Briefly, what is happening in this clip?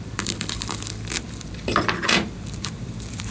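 Plastic piping bags crinkling and crackling as they are handled and squeezed, pressing soft clay out onto slime in a glass dish.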